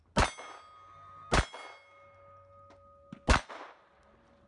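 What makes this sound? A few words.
pistol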